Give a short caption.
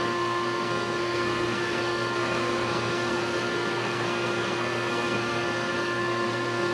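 Handheld electric dog grooming brush running steadily as it is worked through a dog's thick coat, a constant motor whine of several steady pitches over a rush of air.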